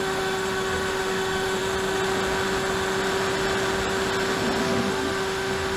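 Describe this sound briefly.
Electric motor and propeller of an AXN Clouds Fly RC plane running steadily in flight, heard from the onboard camera.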